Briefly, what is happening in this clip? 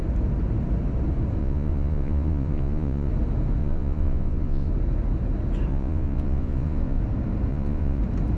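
Steady cabin roar of an Airbus A321 descending on approach, engine and rushing-air noise heard from a front-row window seat, deep and unchanging in level.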